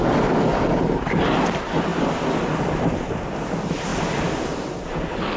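Snowboard sliding and carving over snow at speed, a steady rushing hiss, with wind rushing over the camera microphone.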